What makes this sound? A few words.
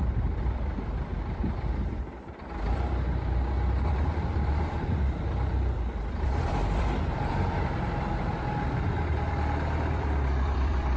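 wheel loader engine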